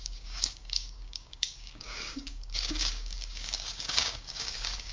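Crinkly red wrapping paper handled close up, crumpled and pulled between the hands in irregular crackling rustles.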